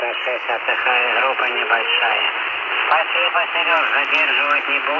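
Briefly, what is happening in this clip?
A voice transmission on the 40-meter amateur band received in lower sideband through a Radtel RT-950 Pro handheld's speaker. The voice is narrow, cut off below and above, over a steady hiss of band noise.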